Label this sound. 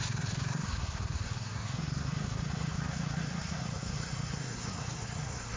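road traffic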